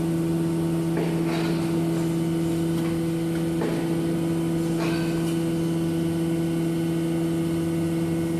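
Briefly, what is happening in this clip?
Facial tissue folding machine and its production line running: a loud, steady mechanical hum with occasional sharp clicks and knocks.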